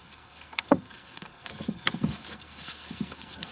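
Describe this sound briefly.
Gloved hands breaking apart a dry, root-bound clump of potting soil and sweet potato roots in a wheelbarrow: irregular crumbling, rustling and dull knocks of soil clods dropping into the tub.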